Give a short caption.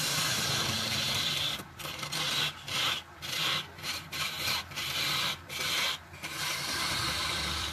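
A hand-held scraping chisel cutting into wood spinning on a lathe.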